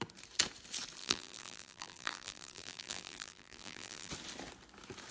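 Clear plastic packaging bag crinkling and crackling as hands work it off a stack of plastic food containers, with a run of sharp crackles, the loudest a little under a second and about a second in.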